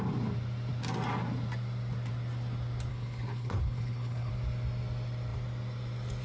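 Handling noise from a large, hollow PLA 3D print being turned and shifted about on a table: faint rustles and scrapes, a single knock about three and a half seconds in, and small clicks near the end, over a steady low hum.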